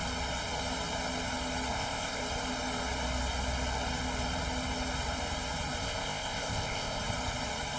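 Happymodel Mobula 8 micro FPV drone's motors and propellers whirring steadily in flight.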